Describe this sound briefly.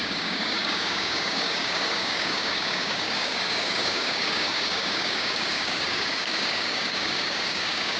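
Steady rushing noise of heavy rain and muddy runoff water flowing down a dirt street.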